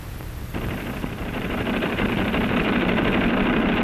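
Typewriter typing in a rapid, continuous clatter that starts suddenly just under a second in and grows steadily louder, heard over the hiss and hum of an old film soundtrack.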